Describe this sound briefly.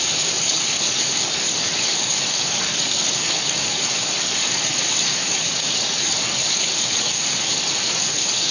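Heavy rain pouring steadily, a dense, even hiss that holds the same level throughout.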